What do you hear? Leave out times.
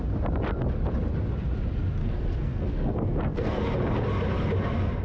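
Roller coaster train running on steel track, heard from on board: a loud, steady rumble of wheels with repeated clicks and knocks, and air rushing over the microphone.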